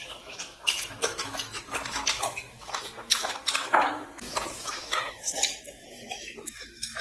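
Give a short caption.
Close-up eating sounds of mutton biryani eaten by hand: chewing and lip smacking, with many short, irregular clicks.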